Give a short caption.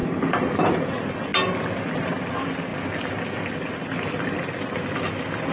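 Aluminium pot lid and kadhai clinking against each other a few times.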